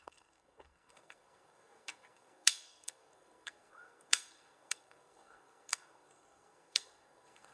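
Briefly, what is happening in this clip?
A hand saw cutting through a branch in fast back-and-forth strokes, in three bursts with short pauses between them. After the sawing stops come a few sharp, separate knocks.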